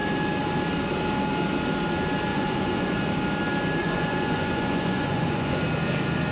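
Steady aircraft machinery drone with several thin, steady whining tones, heard inside a C-5 Galaxy's cargo hold. A deeper hum grows stronger about four and a half seconds in.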